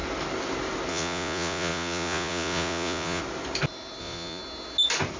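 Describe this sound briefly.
Diagnostic X-ray machine taking an exposure.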